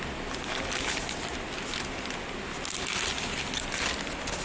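Anti-static plastic bag crinkling and rustling as a motherboard is handled and slid out of it, in irregular bursts about a second in and again, louder, around three seconds in.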